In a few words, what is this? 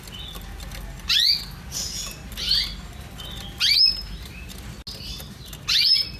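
canary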